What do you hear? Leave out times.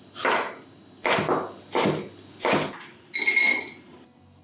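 Chef's knife chopping food on a wooden cutting board.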